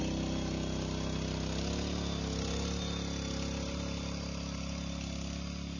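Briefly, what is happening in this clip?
Small petrol engine of a walk-behind motor hoe (rotary tiller) running steadily while its tines churn the soil.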